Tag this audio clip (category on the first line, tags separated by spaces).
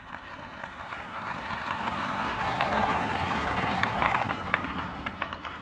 Sound effects > Vehicles
driving vehicle electric